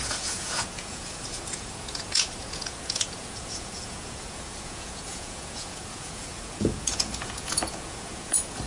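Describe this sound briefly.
LEGO bricks being handled and pressed together: scattered sharp plastic clicks and taps at irregular intervals, with a few louder snaps.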